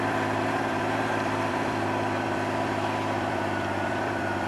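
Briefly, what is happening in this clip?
John Deere 8200 tractor's six-cylinder diesel engine running steadily under load while pulling a plough through the soil, with a thin steady whine above the engine note. It grows steadily fainter as the tractor moves away.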